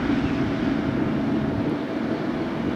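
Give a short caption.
Boeing 777 freighter's GE90 turbofan engines running at taxi power: a steady jet rumble with a faint whine over it.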